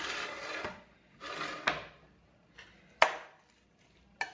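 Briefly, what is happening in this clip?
Marinated tofu and vegetable pieces being scraped and tipped out of a ceramic bowl onto a parchment-lined baking tray.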